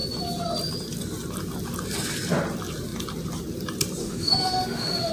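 Basset hound puppies whimpering while they eat mush from a shared pan: a run of short, slightly falling whimpers at the start and another near the end, with a soft knock in between.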